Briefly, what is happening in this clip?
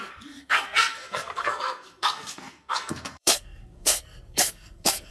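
Small terrier barking over and over at a squirrel on the other side of a glass door, in short sharp barks.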